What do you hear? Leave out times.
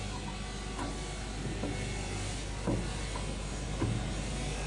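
Metal scraping, rubbing and clinking as the conveyor guide rails and sensor brackets of a bottle-filling machine are loosened and moved with a hex key, over a steady low hum.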